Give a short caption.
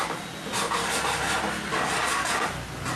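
Red coloured pencil writing the word "mamá" on a sheet of paper.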